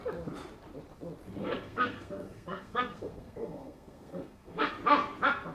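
Puppies play-fighting, giving short pitched yips and whines; the loudest are three quick calls close together about four and a half seconds in.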